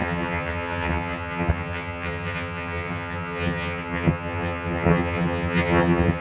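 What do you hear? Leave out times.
Road bike riding in a racing bunch, heard from a camera on its handlebars.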